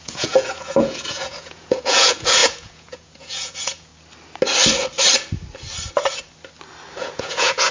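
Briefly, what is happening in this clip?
A hand-held sanding disc scrubbing along the edges of a wooden cradled panel to take off rough, loose decal edges.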